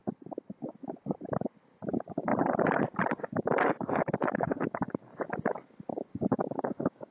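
Wind buffeting the microphone in rapid, choppy rumbling gusts, heaviest in the middle, over surf breaking on the rocky shore.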